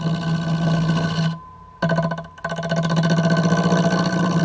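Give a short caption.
Wood lathe spinning a mahogany blank on a pin arbor while a hand-held gouge cuts it, giving a steady hum with a rough cutting noise.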